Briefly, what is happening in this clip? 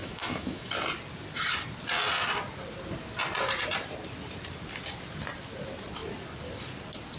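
Plastic Lego bricks clicking and scraping against each other as a small Lego model's pieces are handled, faint and irregular.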